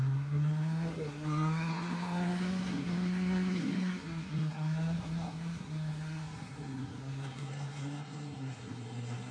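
A 4x4 off-road vehicle's engine revving hard under load as it drives up a muddy track: the pitch climbs at the start, holds for about four seconds, then drops back and wavers lower.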